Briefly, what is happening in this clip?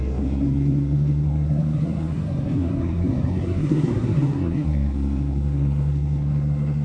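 Bus's diesel engine heard from inside the cabin, pulling under acceleration with its note climbing and stepping through automatic gear changes.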